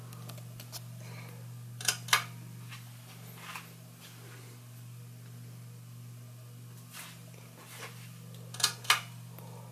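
Beverly Hills Fan Co. Trout ceiling fan running, its motor giving a steady low hum. Sharp clicks come through it: a couple about two seconds in, two more later, and a quick run of about six near the end.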